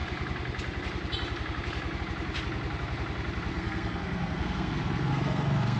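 Honda Air Blade motor scooter's small single-cylinder engine idling with a steady fast putter, its revs rising briefly near the end.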